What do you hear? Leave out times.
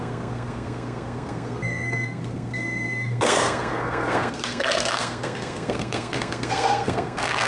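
Microwave oven running with a steady low hum, broken by clicks and knocks of handling.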